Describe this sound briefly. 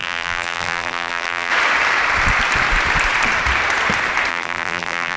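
Audience applauding.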